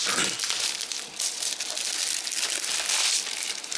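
Pink plastic bubble-wrap bag crinkling and rustling as it is pulled open and the device slid out, with a quick run of small crackles throughout.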